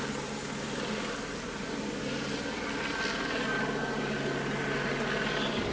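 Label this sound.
engine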